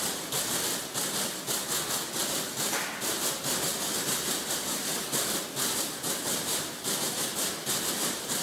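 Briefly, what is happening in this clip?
Trumpf TruPunch CNC punching machine punching slots and holes in a copper sheet: a rapid, unbroken series of sharp punch strokes.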